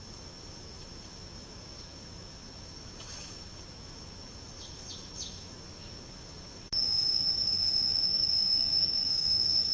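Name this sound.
insects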